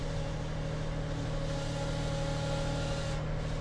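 Case IH tractor's diesel engine running at a steady speed, heard from inside the cab as an even low drone.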